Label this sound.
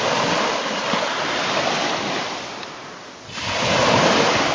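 ocean waves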